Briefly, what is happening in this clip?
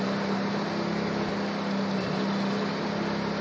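Motor-driven pesticide sprayer pump running steadily with an even hum, feeding the spray hose. A few brief high hisses come and go over it.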